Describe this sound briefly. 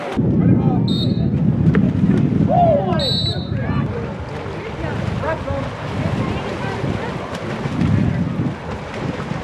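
Three short referee whistle blasts.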